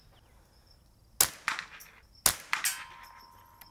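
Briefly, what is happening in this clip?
Marlin Model 60 semi-automatic .22 Long Rifle fired in slow single shots.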